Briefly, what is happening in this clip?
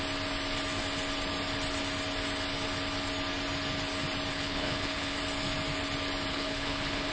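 A steady hum over a hiss, unchanging in level and pitch throughout.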